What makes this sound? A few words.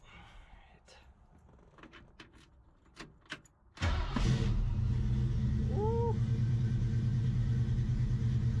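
car engine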